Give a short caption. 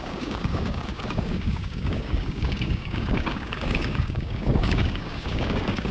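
Mountain bike riding down a dirt forest trail: a continuous rush of wind on the microphone and tyre rumble, broken by frequent knocks and rattles as the bike goes over bumps.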